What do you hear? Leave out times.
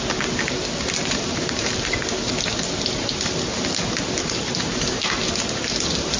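Green-cheeked conures crunching and picking at dry food with their beaks: faint, irregular small crackles and clicks, a few at a time.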